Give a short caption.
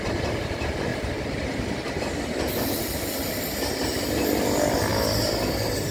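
Electric commuter trains (KRL, ex-JR 205 and ex-Tokyo Metro 6000 series) passing on ballasted track, a steady rumble with wheels clattering over the rails.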